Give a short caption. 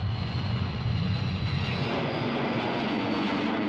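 Jet aircraft engine noise.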